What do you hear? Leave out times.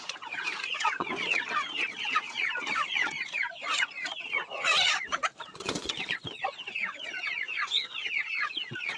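A crowded cage of young white chickens peeping and cheeping nonstop in dense, high chirps.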